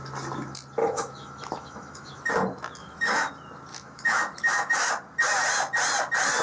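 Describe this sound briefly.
Power drill/driver backing screws out of a pellet grill's sheet-metal hopper, in short bursts with clicks.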